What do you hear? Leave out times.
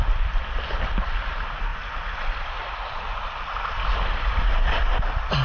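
Small waves washing and gurgling against shoreline rocks.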